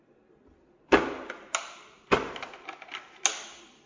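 Hard plastic tool carrying case being handled and its two plastic latches snapped open: four sharp plastic clacks, the first about a second in, with small rattles between the last two.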